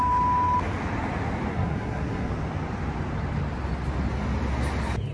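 A short steady beep lasting under a second, then city street ambience: a steady rumble of road traffic.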